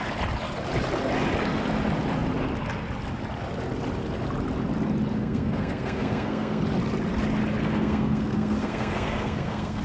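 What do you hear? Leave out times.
Wind buffeting the microphone over small waves washing against a rocky shoreline.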